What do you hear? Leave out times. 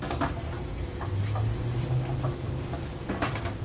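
A spatula scraping and clinking against a stainless steel pot while stirring sliced pig stomach and chicken, in irregular sharp clinks that mostly fall in the first two-thirds. Underneath, the meat sizzles steadily in the pot.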